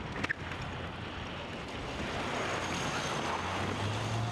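Wind rushing on the microphone, a steady noisy roar with no engine sound, since the kart is electric. A short click comes about half a second in, and a low steady hum rises near the end.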